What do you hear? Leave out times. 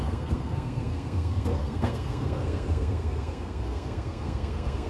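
Hiroshima Electric Railway low-floor streetcars running past on street track.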